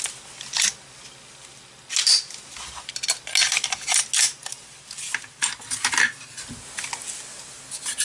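Sharp metallic clicks and clacks of a Ruger Mark IV .22 pistol being cleared by hand, its magazine pulled out and its parts worked. The clicks come in irregular clusters, the busiest about two seconds in and around the middle.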